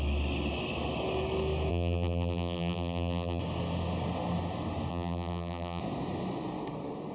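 Low rumble of a motor vehicle's engine, steady for several seconds and fading near the end.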